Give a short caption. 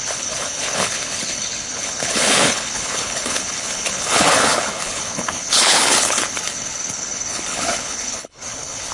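Insects singing in a steady high drone, with intermittent short rustles and crunches like footsteps through dry forest litter.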